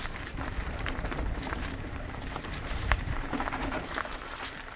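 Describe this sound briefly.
Mountain bike rolling down a dirt singletrack strewn with dry leaves: tyres crunching over leaves and loose ground, and the bike rattling and clicking over bumps, over a low rumble of wind on the microphone.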